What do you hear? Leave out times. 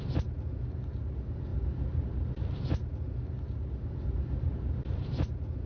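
Steady low rumble of a moving road vehicle, heard from inside it.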